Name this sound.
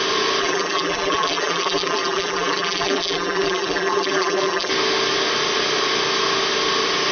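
electric motor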